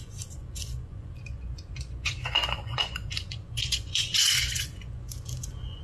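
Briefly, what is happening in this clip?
Small plastic containers handled and snapped open.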